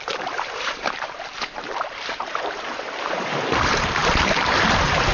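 Feet wading through shallow seawater, with splashing and sloshing that is faint at first and grows louder about two-thirds of the way in.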